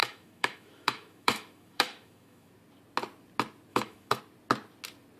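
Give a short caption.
Small lock pins from a BKS rim cylinder's brass plug clicking onto a plastic pin tray and against the plug as the cylinder is gutted.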